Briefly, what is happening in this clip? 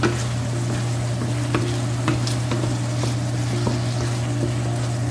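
Ground beef and onions sizzling in a stainless steel frying pan.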